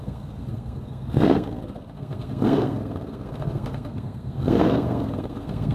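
Pontiac 400 cubic-inch V8 in a 1967 Firebird, freshly started and idling, blipped three times: short revs about a second in, near the middle and again about four and a half seconds in.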